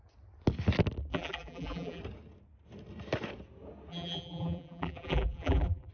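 Handling noise of the recording phone: loud rubbing and scraping right on the microphone, with several sharp knocks and a short squeak. It starts about half a second in and stops just before the end.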